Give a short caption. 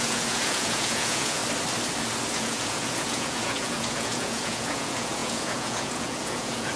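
Steady hiss with a faint low hum, and a few faint clicks and scuffles from an Old English Sheepdog and a chocolate Labrador Retriever play-wrestling on carpet.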